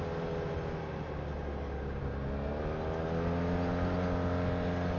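Arctic Cat Wildcat Trail UTV's twin-cylinder engine running while driving along a dirt trail. Its pitch rises about two seconds in as it speeds up, then holds steady.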